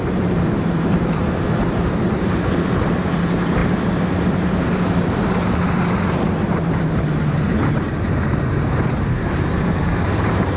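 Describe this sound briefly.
Snowmobile engine running steadily under way.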